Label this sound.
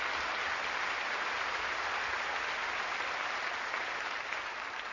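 applause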